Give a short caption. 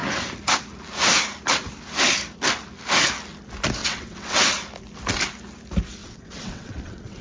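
Smiley-face scrub sponges full of pine-paste suds being squeezed, giving wet squelching squishes.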